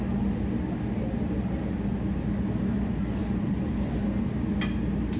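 Steady rushing noise of a restaurant's open flaming char-grill where oysters are charbroiling, with a couple of sharp metal clinks about four and a half seconds in.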